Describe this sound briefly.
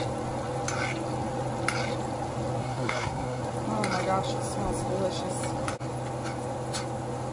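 Ribeye steaks sizzling in butter in a cast iron skillet, with a metal spoon basting them and clicking against the pan.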